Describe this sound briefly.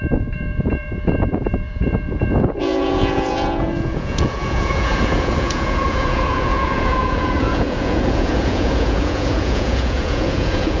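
A level-crossing warning bell rings.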